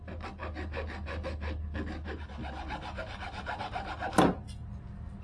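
Rapid rasping strokes of a hand tool cutting away a plastic part, about five strokes a second, followed by a single loud sharp knock near the end.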